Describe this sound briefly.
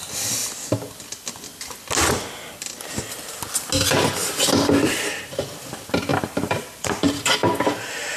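Irregular knocks, taps and rustling from handling close to the microphone.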